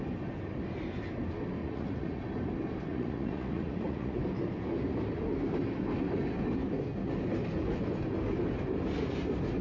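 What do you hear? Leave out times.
Freight cars of a BNSF mixed freight train (covered hoppers, tank cars, a boxcar) rolling past: a steady rumble of steel wheels on rail with occasional wheel clacks.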